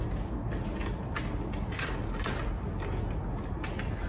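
Paper pages of an instruction booklet being handled and leafed through: a few short, soft rustles and clicks over a low background hum.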